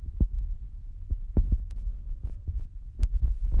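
Irregular low thumps and rumble on a phone's microphone, with a few sharper knocks: the phone being handled while it records. The loudest knocks come about one and a half seconds in and just before the end, where the sound cuts off abruptly.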